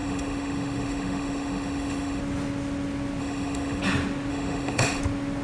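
Steady low electrical hum from the recording setup, with a brief soft rustle about three and a half seconds in and one sharp click about a second later: a computer input click as the machine is logged in.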